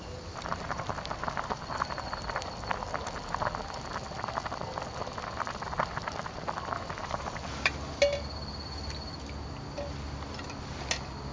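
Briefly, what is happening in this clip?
Campfire crackling and popping.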